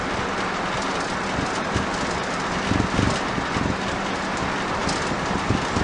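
Camping car driving at road speed, heard from inside the cab: steady engine and tyre rumble with wind hiss, and a few low bumps from the road surface.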